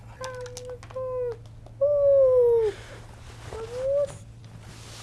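A cat meowing four times in short succession. The third meow is the longest and loudest and falls in pitch at its end; the last one rises. It is followed by a brief rustling hiss near the end.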